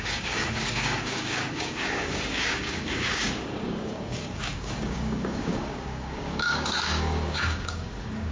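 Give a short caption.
Metal parts of an electric fan motor clinking and knocking as they are handled by hand.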